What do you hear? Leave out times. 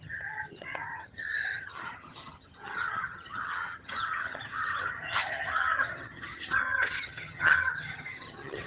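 Many birds calling, crows cawing among them, in short repeated calls.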